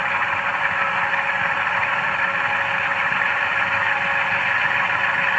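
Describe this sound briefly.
Loksound 5 DCC sound decoder in an HO scale GE Dash9-44CW model, playing a running GE diesel engine through the model's small speaker.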